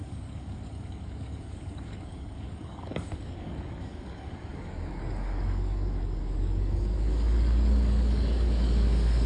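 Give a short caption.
LiAZ-5292 city bus moving off from a stop.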